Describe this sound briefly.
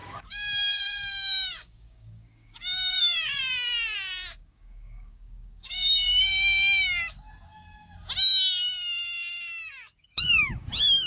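Young kittens mewing over and over.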